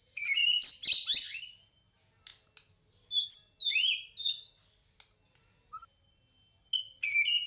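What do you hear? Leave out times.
White-rumped shama (murai batu) singing.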